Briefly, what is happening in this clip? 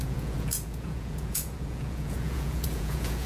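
Dog nail clippers snapping through a Maltese puppy's toenails.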